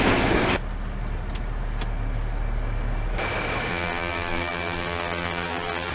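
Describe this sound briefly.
A semi truck's diesel engine running, heard from inside the cab.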